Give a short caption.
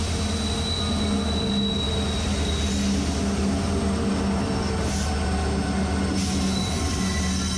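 Train running along the track close by, with a steady deep rumble.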